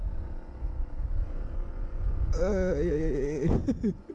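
Motorcycle riding slowly over a rough, dusty road: a steady low rumble of engine and wind on the microphone. About two and a half seconds in, a person's voice sounds briefly for about a second.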